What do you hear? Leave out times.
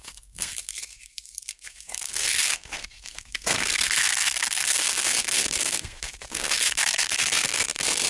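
Velcro hook-and-loop fastener being peeled apart close to the microphone.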